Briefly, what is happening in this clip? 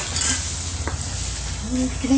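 Achappam batter frying in hot oil in a bronze uruli: a steady sizzle, with a few light clicks of metal on metal from the mould and vessel.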